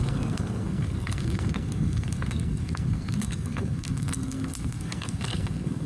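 Scattered light clicks and crackles over a low steady hum. About four and a half seconds in, crisp fried frogs are tipped from a metal scoop onto a woven bamboo tray, giving a brief cluster of louder clicks and rattles.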